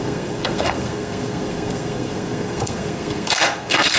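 Small fly-tying tools and materials being handled on a bench: a few faint clicks, then a short louder clatter near the end, over a steady low hum.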